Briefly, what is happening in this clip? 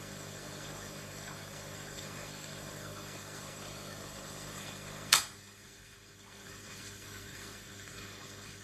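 Steady hum of a crab tank's pump with running, bubbling water.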